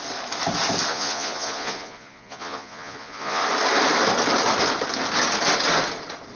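Pearl bone-glue granules trickling from a plastic bag into a plastic measuring cup with a soft pattering hiss, then a short pause and a longer stretch of the plastic bag crinkling as it is handled.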